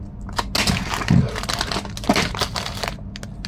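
Plastic packaging crinkling and rustling in the hands as an anti-static foil bag is opened and a small plastic bag of brass standoffs and screws is pulled out. It starts about half a second in as a run of irregular crackles.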